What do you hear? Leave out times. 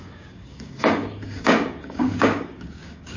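Kitchen knife slicing rose apples into rounds on a cutting board: six sharp chops of the blade through the crisp fruit onto the board, at uneven intervals, the last the loudest.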